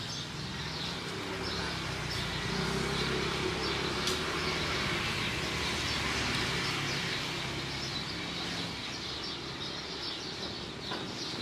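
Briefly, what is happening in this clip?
Outdoor ambience.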